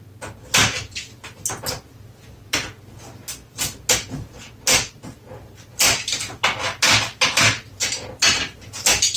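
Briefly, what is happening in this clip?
Irregular clicks, knocks and rustles of hands handling an LCD TV's plastic reflector sheet and unclipping and unplugging an LED backlight strip, with a faint steady low hum underneath.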